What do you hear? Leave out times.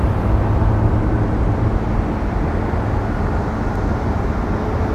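Steady low outdoor rumble.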